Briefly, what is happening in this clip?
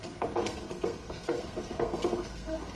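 Wooden pestle pounding dried red chillies in a wooden mortar.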